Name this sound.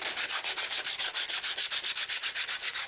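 sandpaper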